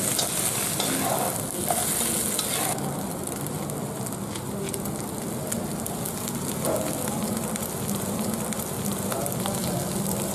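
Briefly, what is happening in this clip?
Small whole eels coated in turmeric, with lemongrass stalks, being tossed and mixed in a metal wok.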